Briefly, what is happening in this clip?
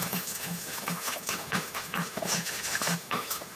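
Wooden spatula stirring peanuts and chana dal in hot oil in a steel kadai, roasting them until they brown. It makes irregular scraping clicks against the pan over a light frying sizzle.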